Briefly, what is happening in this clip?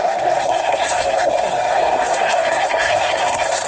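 Espresso machine steam wand steaming milk in a ceramic pitcher.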